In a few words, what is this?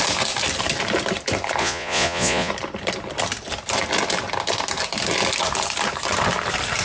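parchment paper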